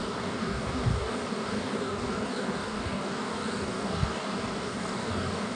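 A swarm of honey bees buzzing steadily around an open hive as they are hived. Two brief soft bumps come through, about a second in and again a little after four seconds.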